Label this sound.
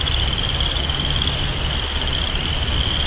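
animal trill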